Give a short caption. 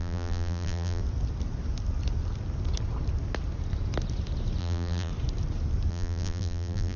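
Wood fire crackling in a small metal twig stove: irregular sharp pops over a low steady rumble.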